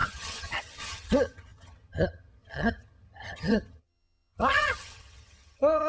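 A series of short pitched vocal calls, each bending up and down in pitch, about one a second. They break off in a sudden silence of half a second, and one more call follows.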